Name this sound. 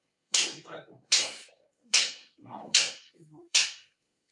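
percussive crack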